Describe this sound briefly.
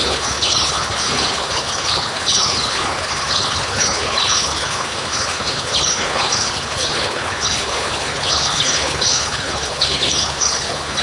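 Outdoor woodland ambience: small birds chirping again and again over a steady low hum, with no power tool or hammer blows standing out.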